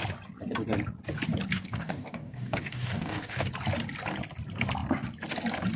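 A wet fishing net being handled inside a small boat: water trickling and dripping, with many scattered clicks and knocks against the hull.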